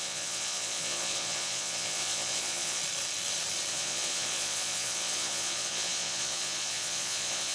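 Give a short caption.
Electric arc welding on a steel tractor wheel rim: a steady, continuous sizzling hiss as the centre is welded back into the rim.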